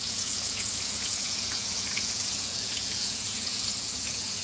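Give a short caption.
A cha-om and egg omelette frying in hot oil in a pan.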